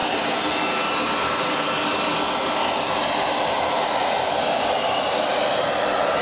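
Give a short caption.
ILIFE V5 robot vacuum cleaner running in its circular spot-cleaning mode, its suction motor giving a loud, steady whir.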